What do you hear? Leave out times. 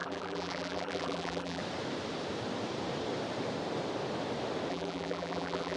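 Soft, steady rushing noise of sea surf, even in level throughout.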